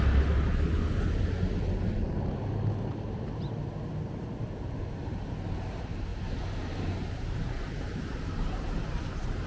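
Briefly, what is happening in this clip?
Street sounds with motor vehicles passing.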